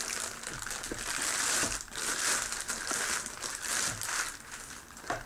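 Clear plastic bag crinkling and rustling in uneven swells as a UPS unit is worked out of it by hand, with a short knock near the end.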